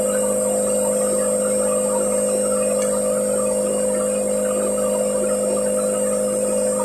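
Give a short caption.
Steady electrical hum, low and unchanging, over faint background noise.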